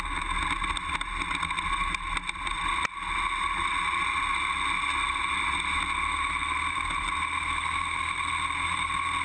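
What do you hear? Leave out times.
BMW F800GS motorcycle's parallel-twin engine running as it rides a rough dirt trail, with frequent knocks and rattles over the uneven ground.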